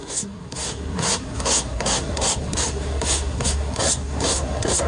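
Fine wet sandpaper rubbed back and forth by hand over dried touch-up paint on a Honda scooter's plastic body panel, a steady run of rasping strokes, several a second, sanding the paint flat and level.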